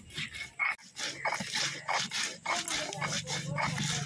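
A stone roller crushing dry red chillies and seeds on a flat grinding stone, in a run of irregular short crunching and scraping strokes.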